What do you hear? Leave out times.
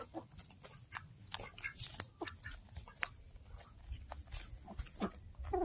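Chickens pecking at feed close by, their beaks making many quick ticks.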